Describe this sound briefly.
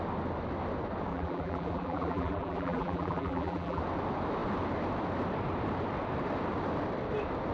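Wind rushing over the microphone of a camera riding on a moving scooter, over the scooter's engine and road noise, growing steadily louder; a low steady engine hum runs beneath.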